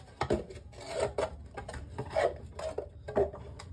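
Rubbing and scraping on a part of a disassembled LG dryer as lint and dirt are cleaned off it, in short irregular strokes about two a second.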